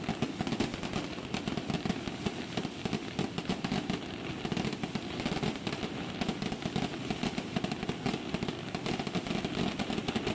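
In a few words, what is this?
fireworks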